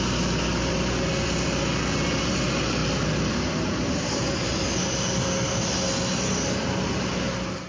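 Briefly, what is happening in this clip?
Takeuchi TB105C mini excavator's diesel engine running loud and steady at close range.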